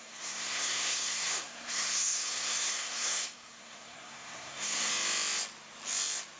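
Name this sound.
polishing wheel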